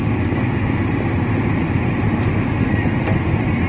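Steady low rumble of a car driving slowly, heard from inside the car.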